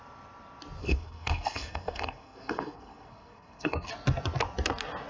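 Computer keyboard keys tapped in two short flurries, about half a second in and again about three and a half seconds in, over a faint steady hum.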